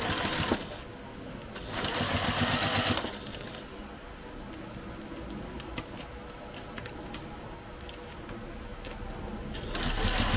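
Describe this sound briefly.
Domestic sewing machine stitching through layered fabric in several short runs, stopping and starting with quieter pauses between runs.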